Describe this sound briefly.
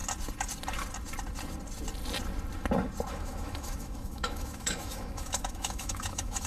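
Light, irregular metallic clicks and taps as the loosened 13 mm bolt of an idler pulley is turned out by hand and the pulley is worked off its mount.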